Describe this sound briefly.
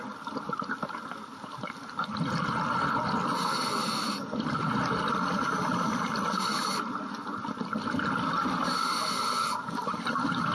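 Scuba diver breathing through a regulator underwater.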